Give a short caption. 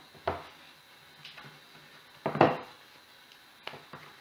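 Wooden rolling pin rolling out bread dough on a wooden board: irregular wooden knocks and thuds as the pin is pressed, rolled and set down.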